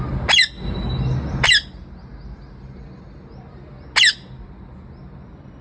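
Rose-ringed parakeet giving three short, shrill screeches: two about a second apart near the start and a third about four seconds in.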